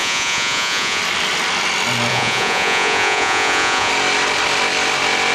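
DeWalt variable-speed rotary polisher running steadily, spinning a cotton airway buffing wheel charged with brown rouge against a bare aluminum wheel: an even rushing hiss with a steady high whine.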